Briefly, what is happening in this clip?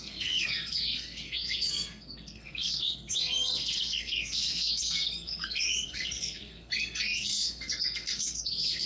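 Caged goldfinches (Siberian, eumo and parva) and Raza Española canaries singing together: a dense, continuous mix of quick chirps, trills and gliding notes.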